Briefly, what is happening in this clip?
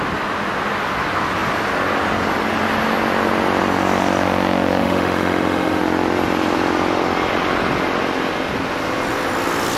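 Steady engine noise on an airport apron.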